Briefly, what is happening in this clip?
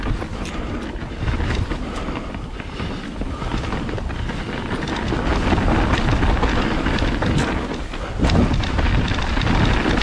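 Mountain bike being ridden down a dirt trail: tyres rolling over the ground, wind rushing over the microphone, and scattered knocks and rattles from the bike over bumps.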